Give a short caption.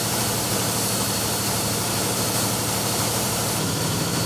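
Steady, loud running of plant machinery in a gas-fired heating power station, including a GE gas engine running, a low hum under a broad hiss.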